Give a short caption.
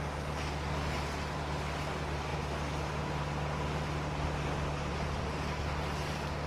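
Boat motor running steadily while the boat is underway, a constant low drone with rushing wind on the microphone and water noise.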